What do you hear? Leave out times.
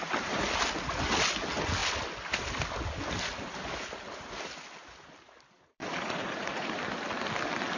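Wind buffeting the microphone over irregular running footfalls on a wet, rocky trail, with the handheld camera jolting.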